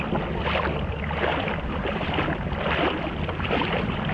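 Shallow sea water lapping and sloshing in an irregular, unbroken wash, with wind rumbling on the microphone.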